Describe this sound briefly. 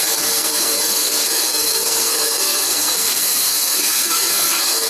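Large old bandsaw running steadily while a scrap of wood is pushed through the blade: an unbroken hiss that swells slightly a few times.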